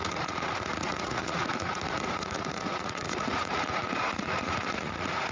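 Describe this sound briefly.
Fireworks barrage: a dense, unbroken stream of rapid bangs and crackles, with a steady high tone running underneath.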